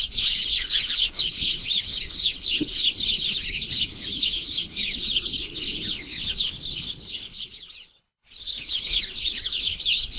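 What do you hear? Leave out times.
Dense chorus of many small birds chirping rapidly over a soft low background noise.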